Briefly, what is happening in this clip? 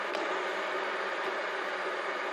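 Several fidget spinners whirring steadily on a hard floor.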